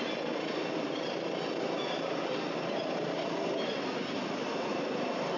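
Steady, even rushing background noise with no clear rhythm, and a few faint short high chirps now and then.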